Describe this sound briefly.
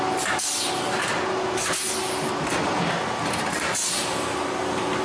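Pneumatic blind-rivet pullers setting rivets through the aluminium ribs and spar: a series of short, sharp hissing snaps, about eight of them, each one a rivet being pulled and its mandrel breaking off. Underneath runs a steady hum.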